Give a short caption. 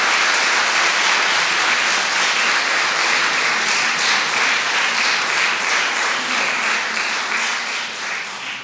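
Large audience applauding.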